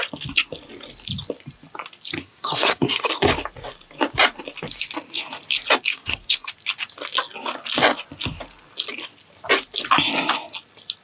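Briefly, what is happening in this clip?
A person chewing and biting food close to the microphone, with crunching and many sharp, irregular mouth clicks.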